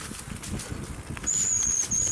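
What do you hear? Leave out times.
Mountain bike rolling down a rough dirt trail: wind on the microphone and tyres and frame rattling over the ground.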